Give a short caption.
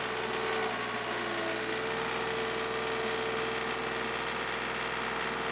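TYM compact tractor's diesel engine running steadily while grading the dirt pad, with a few short rising pitch sweeps.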